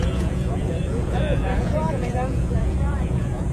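Several voices talking indistinctly in the background, over a steady low rumble.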